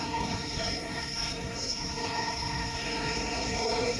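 CNC router spindles running with a steady high whine of several tones as a cutter machines a wooden door panel, over the rushing noise of the cut and the machine.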